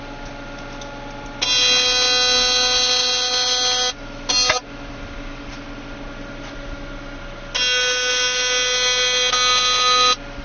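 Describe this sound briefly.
AC TIG welding arc from a Miller Dynasty 400 on an aluminum wheel, buzzing steadily at a high pitch.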